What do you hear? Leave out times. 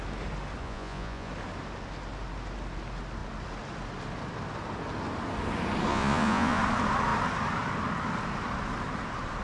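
Sea waves wash against a rocky shore, with wind on the microphone.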